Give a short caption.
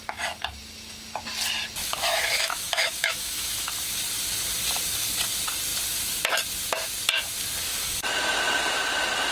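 Scattered knife clicks on a wooden cutting board as carrots are cut.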